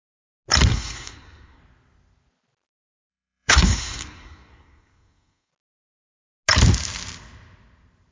These are series of various flash bulb pop sounds designed by me for the war-themed short film project.
I've decided to create those myself from scratch, because I could not find any proper recordings of those rare vintage flash bulb which were closed lamps that contained a magnesium filament along with oxygen gas that would be ignited and create a significant pop followed by short crackle. Examples and also a reference for these I took from the opening scene of "Watchmen" (film, 2009) directed by Zack Snyder.
Materials from Soundly Pro library.